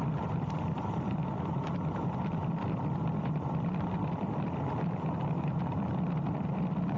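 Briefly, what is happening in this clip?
Steady rush of wind buffeting the microphone, with the rolling hum of a road bicycle descending at speed on asphalt.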